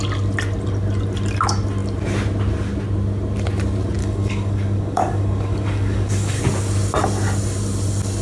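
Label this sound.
pouring water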